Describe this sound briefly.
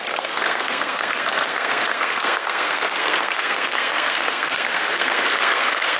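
Audience applauding.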